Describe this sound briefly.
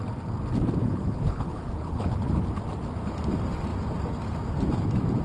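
Wind rushing and buffeting over a handlebar-mounted camera on a moving bicycle, with small rattles and clicks from the bike and the mount.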